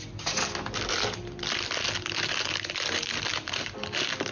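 Clear plastic packaging bag crinkling as it is handled and squeezed, in irregular bursts that grow louder about two seconds in.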